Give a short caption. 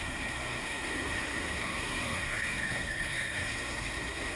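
Go-kart engine running at speed with the onboard camera close to it, its pitch rising and falling as the kart accelerates out of corners and slows into them. A high-pitched whine swells and fades several times over it.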